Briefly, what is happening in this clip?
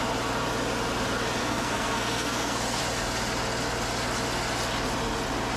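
Combination sewer-cleaning (WUKO) truck running steadily, its engine driving the high-pressure water pump that feeds the jetting hose in the drain.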